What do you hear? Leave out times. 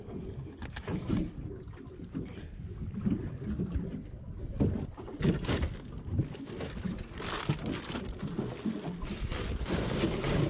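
Wind buffeting the microphone over a steady low rumble, with irregular knocks and scrapes as a large Samson fish is handled on the aluminium deck and pushed into a plastic icebox.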